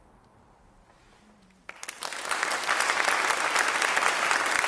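A short quiet pause, then audience applause breaks out about two seconds in and quickly swells to steady, full clapping.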